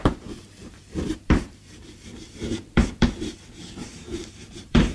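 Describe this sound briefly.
Chalk writing on a chalkboard: faint, irregular taps and short scratches as the letters are formed.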